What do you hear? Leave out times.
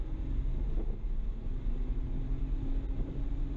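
BMW 335i's N54 twin-turbo inline-six heard from inside the cabin under acceleration on track.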